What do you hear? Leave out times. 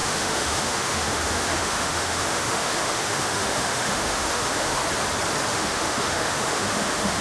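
Heavy monsoon rain pouring steadily on trees and roofs, a dense, even hiss that stays at the same loudness throughout.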